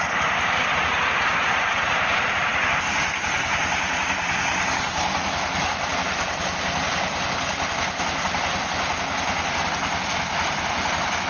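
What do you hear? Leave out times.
A diesel-driven mobile corn sheller runs steadily under load. The engine's drone sits under a dense clatter and rush as cobs are threshed and shelled kernels spill out.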